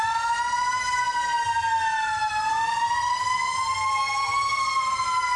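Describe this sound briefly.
Several fire engine sirens wailing at once, their pitches slowly rising and falling out of step with each other.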